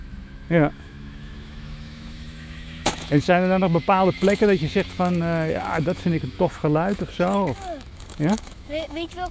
geprek met kinderen over geluiden van de molen en in de Stevenshof en muziek....
talking with children on the soccerfield about sounds of the Stevenshof